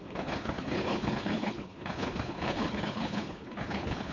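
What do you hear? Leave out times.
Freight train of ethanol tank cars rolling past close by: a loud, continuous rumble and clatter of steel wheels on rail, with a regular clickety-clack beat as the wheels cross rail joints.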